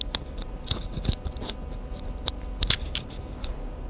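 Irregular sharp, high clicks, two or three a second, from a barber handling a razor in his hands.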